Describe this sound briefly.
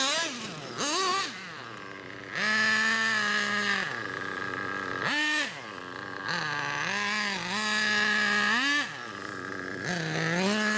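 Small nitro engine of an OFNA Ultra LX Comp radio-controlled car, revving up and down over and over as the throttle is blipped and released, falling back to a steady idle between bursts.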